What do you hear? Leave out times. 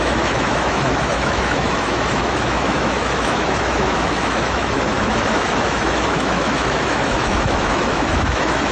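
Fast, shallow river water rushing steadily over a choppy riffle.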